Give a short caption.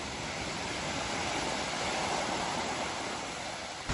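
Rough sea surf breaking and washing up a sandy beach, the rush of water swelling and falling with each wave.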